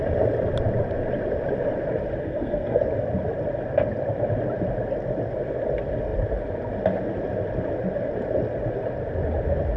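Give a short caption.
Steady muffled underwater noise of a swimming pool, heard through a submerged camera's housing, with a few sharp clicks and knocks.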